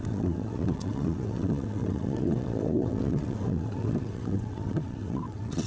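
Wind buffeting the microphone in uneven, gusting rumbles over a steady low hum from a vehicle.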